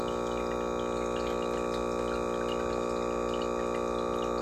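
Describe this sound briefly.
Steady electrical hum of running aquarium equipment, a motor drone with many overtones that holds unchanged, with faint scattered ticks and trickles of water over it.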